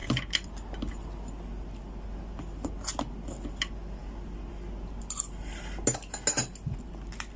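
Metal spoon scraping and clicking against the shell of a cooked brown crab while scooping out meat and roe: scattered short scrapes and clicks, busiest a little past the middle. Near the end comes a brief crisp rustle of a cabbage leaf being torn off.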